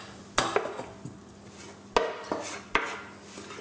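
Wooden spoon scraping roasted butternut squash off a roasting tray into a stainless steel pot, with four sharp knocks of spoon and tray against the pot and softer scrapes between them.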